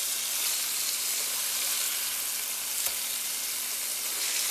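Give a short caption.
Ground-beef burger patties sizzling in hot grease in a frying pan while a black slotted spatula turns them over, with a few light clicks of the spatula against the pan.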